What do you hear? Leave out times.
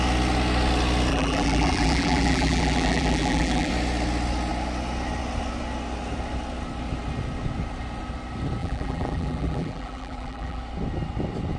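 New Holland Dabung tractor's diesel engine working under load as it pulls a tined cultivator through the soil.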